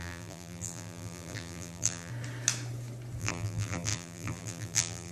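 A dog nosing and licking at a biscuit on a hardwood floor, making scattered small clicks over a steady low hum.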